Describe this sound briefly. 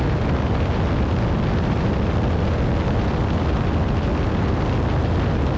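Piper Pawnee tow plane's piston engine running steadily at high power while towing a glider aloft, a constant loud drone mixed with rushing air.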